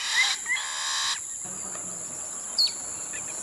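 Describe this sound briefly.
Birds chirping.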